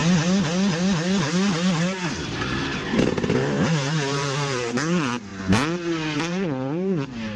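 A 450cc four-stroke motocross bike engine being revved in quick repeated blips, about three a second, then in slower, longer revs that fall back toward idle near the end.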